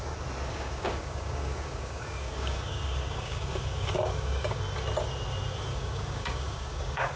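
Small hand tools clicking and tapping on a repair bench, about eight short sharp clicks spread out, the loudest about halfway through, over a steady low hum.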